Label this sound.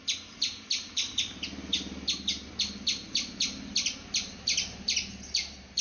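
animal call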